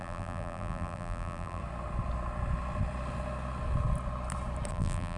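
JCB 3DX backhoe loader's diesel engine running steadily as the front loader bucket pushes soil across the field, with a few low thumps in the second half.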